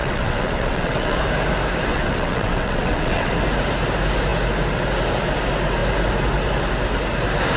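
Steady hum and hiss of an indoor ice arena's machinery, even throughout, with faint scrapes of skate blades on the ice.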